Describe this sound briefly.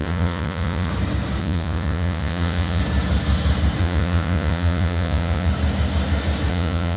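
Diesel locomotives rumbling slowly past with a steady low engine throb.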